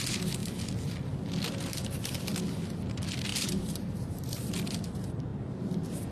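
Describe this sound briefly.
Paper rustling and crackling in irregular bursts as pages are leafed through close to a clip-on microphone, over a steady low room hum.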